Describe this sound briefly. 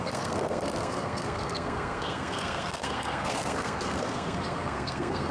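Diesel freight locomotive moving slowly through a rail yard: a steady low engine rumble with scattered clanks of wheels and couplers on the track.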